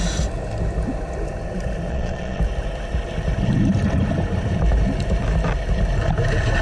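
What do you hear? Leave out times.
Underwater ambience.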